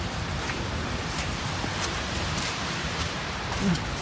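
Steady rain falling, an even hiss, with soft footsteps on wet ground.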